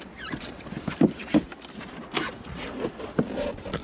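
Irregular knocks and bumps from people climbing into and shifting about in a small dinghy tied alongside a sailboat, several sharp thumps at uneven intervals.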